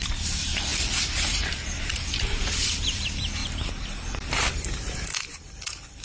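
Crisp puri shells being cracked open with the fingers: small crunchy clicks over a low steady rumble. About five seconds in, the rumble drops away and two sharp cracks follow as a thumb breaks through a puri shell.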